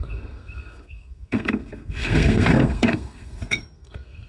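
Heavy brass valves and other scrap metal being handled in a truck bed: a scraping slide starting about two seconds in, with a couple of sharp metallic clinks near the end.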